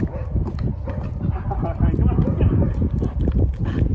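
A person's footsteps and a German Shepherd's paws on asphalt while the dog is walked on a leash: irregular clicks and scuffs throughout, over a steady low rumble.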